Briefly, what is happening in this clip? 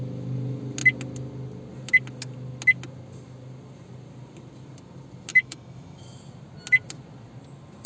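Redtiger F7N dash cam's touchscreen click tone: six short, high beeps spaced irregularly, one for each tap on the menu.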